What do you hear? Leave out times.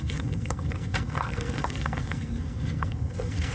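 Wet sand-cement lumps crumbling and crackling in a hand, with grit and broken pieces splashing and trickling into shallow water, over a steady low rumble.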